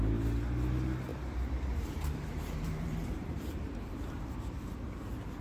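A car passing on the road alongside, its engine note falling as it goes by and fading out after about a second and a half, leaving a lower steady traffic rumble.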